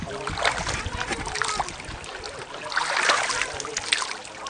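Qanat water pouring out of its tunnel and running along a concrete channel, with two louder bouts of splashing, about half a second in and again around three seconds in.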